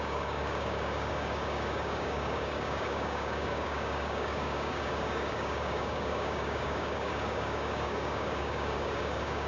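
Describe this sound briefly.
Cessna 152's four-cylinder Lycoming engine and propeller droning steadily in cruise flight, heard inside the cockpit.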